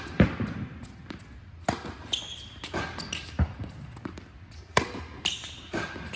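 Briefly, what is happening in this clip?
Tennis racket striking balls, with the balls bouncing on an indoor hard court.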